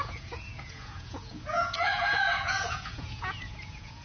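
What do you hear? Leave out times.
A chicken flock clucking and calling throughout.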